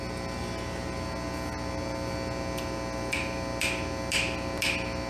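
Steady electrical hum, with four sharp clicks about half a second apart starting about three seconds in.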